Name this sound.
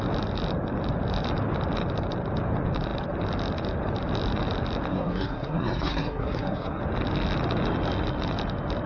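bicycle ride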